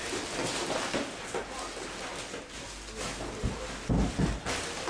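Handling noise of trading-card boxes being moved on a table: rustles and small knocks, then two heavy dull thumps about four seconds in.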